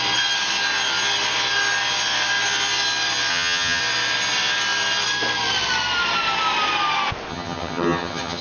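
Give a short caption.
Table saw running as it cuts the corners off a square cherry leg blank, a steady whine.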